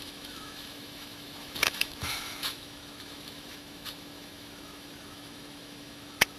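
Steady low hum and hiss with a few sharp clicks and taps, the loudest a single sharp click about six seconds in: handling noise from a handheld camera.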